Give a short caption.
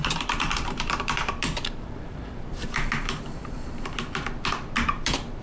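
Computer keyboard being typed on: quick runs of keystrokes in bursts.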